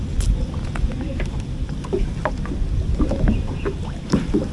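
Wind rumbling on the microphone in a small wooden boat on open water, with scattered light clicks and knocks.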